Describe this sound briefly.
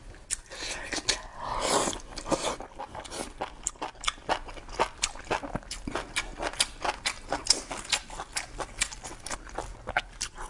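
Close-miked eating of spicy fatty beef, enoki mushrooms and noodles: steady wet chewing and mouth clicks.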